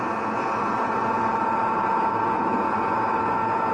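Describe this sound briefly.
Electric crane hoist motor running with a steady whine while lifting a boat.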